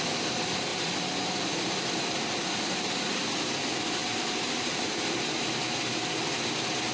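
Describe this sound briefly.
Fortified rice kernel production-line machinery running: electric motors and fans make a steady drone, with a couple of constant high-pitched whines over it.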